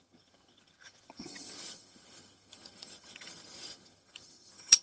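Small steel collet-stop parts being handled and screwed together by hand: scraping and rubbing of metal on metal, then one sharp metallic clink near the end.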